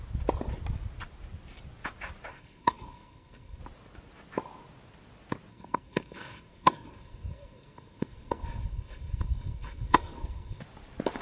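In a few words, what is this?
tennis racket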